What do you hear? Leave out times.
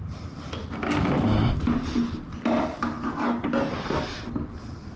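Perforated steel hanger strap and hand tools clinking, rattling and scraping in a series of short knocks as the strap is bolted to a ceiling bracket and bent into place to hang a garage door opener motor.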